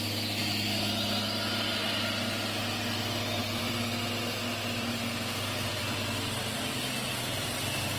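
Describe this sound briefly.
Diesel engines of heavy loaded cargo trucks running steadily at low speed as they crawl past one after another, with a constant deep hum.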